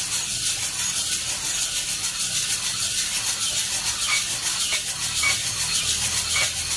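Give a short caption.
Coffee beans tumbling and rasping inside a hand-cranked mesh drum roaster as it is turned over a gas burner, with a steady hiss throughout.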